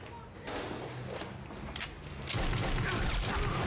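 Several gunshots from a TV drama's soundtrack, sharp single shots spread over about two seconds, followed by a louder low rumble.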